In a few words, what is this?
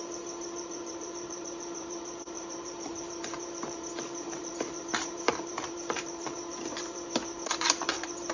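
spoon on pan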